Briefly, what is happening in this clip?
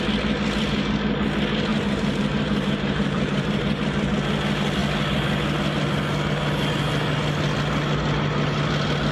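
Two diesel-electric locomotives hauling an iron ore train pass close by, their engines running with a steady low tone.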